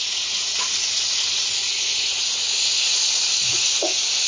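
Chopped tomato and onion sizzling in hot oil in a frying pan. From about three and a half seconds in, a wooden spatula stirs the mixture, adding short scrapes against the pan over the sizzle.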